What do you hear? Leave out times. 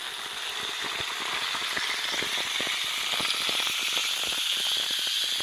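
Effervescent medicine tablet fizzing in a glass of water.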